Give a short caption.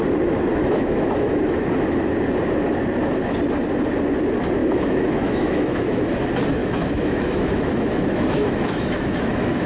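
Heritage train coaches running along the line, heard from an open carriage window.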